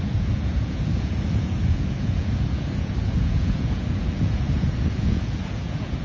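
Rough ocean surf breaking and churning against a rocky shore: a steady rush of waves over a deep rumble.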